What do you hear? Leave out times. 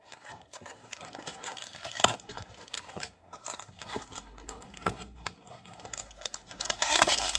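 Clear plastic wrapping crinkling and tearing as fingers pick it off a cardboard trading-card box.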